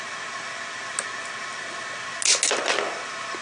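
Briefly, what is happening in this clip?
A bicycle brake cable cut with cable cutters.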